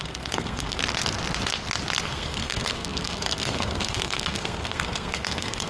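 A newly lit campfire crackling, with irregular sharp snaps and pops.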